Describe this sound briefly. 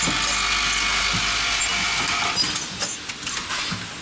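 Automatic single spot welding machine on a tin can line running: a steady high hiss with sharp clicks and clacks from its pneumatic mechanism at irregular intervals.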